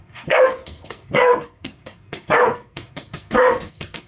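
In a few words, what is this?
dog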